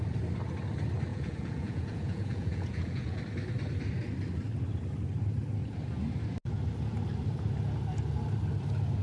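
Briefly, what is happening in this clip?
A steady low engine rumble from an engine running close by, with faint voices in the background.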